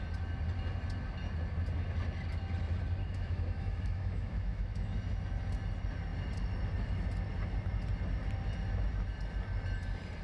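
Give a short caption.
CSX diesel locomotives rumbling steadily in the rail yard.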